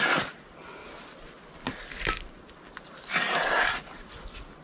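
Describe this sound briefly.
Small hand spade scraping and scooping dry earth and clay into a plastic bucket, in several short rasping strokes with sharp clicks and knocks in between.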